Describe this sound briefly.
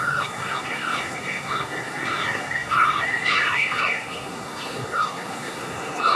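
A flock of birds calling.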